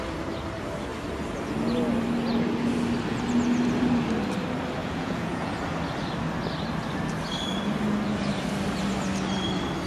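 City street and park ambience: steady traffic noise with a low engine drone that swells about one and a half seconds in. Small birds chirp and passers-by talk.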